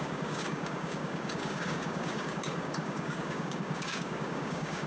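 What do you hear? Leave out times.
Camping stove gear being packed into its box and bag by hand: scattered light clicks and rustles.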